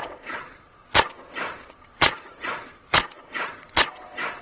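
Five .22 LR rifle shots from a semi-automatic Mossberg 702 Plinkster, fired at a steady pace of about one a second. Each sharp crack is followed about half a second later by a softer echo.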